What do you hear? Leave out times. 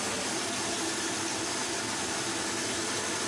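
Kitchen water sounds: mostly a steady rush of running water from a hose into a steel basin of soybean sprouts being rinsed.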